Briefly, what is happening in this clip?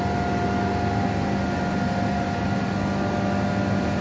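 Industrial air compressor running steadily: a constant mechanical drone with a steady whine over it.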